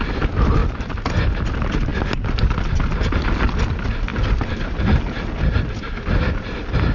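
YT Jeffsy 27.5 mountain bike descending a rough enduro trail at speed, heard from the rider's on-board GoPro. Tyres rumble over dirt, roots and rocks, and the frame, chain and suspension rattle in a dense, uneven run of knocks.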